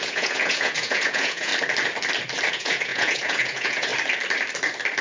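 Audience applauding: many hands clapping steadily, dropping away at the very end.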